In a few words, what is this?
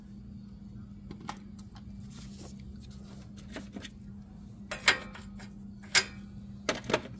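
power tool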